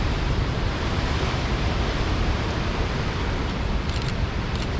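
Rough sea surf surging and breaking through the rock chasms below, a steady rushing noise, mixed with wind buffeting the microphone as a low rumble.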